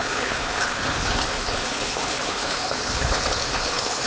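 Hot oil sizzling steadily in a frying pan, with a spoonful of tomato paste frying in it beside fried onion and sausage.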